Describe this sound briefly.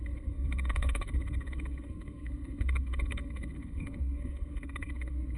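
Steady low road and engine rumble of a moving car, heard from inside the cabin.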